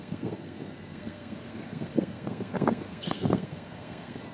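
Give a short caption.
Car driving slowly, with steady engine and road noise heard from inside the car.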